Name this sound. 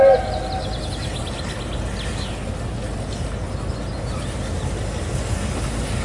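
steam train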